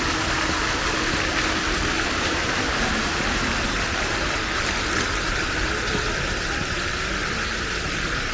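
Fountain jets splashing into a pool: a steady hiss of falling water.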